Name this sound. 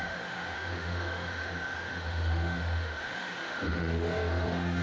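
vacuum cleaner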